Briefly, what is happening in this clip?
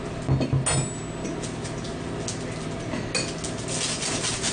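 Metal forks clinking and scraping against ceramic bowls during a meal.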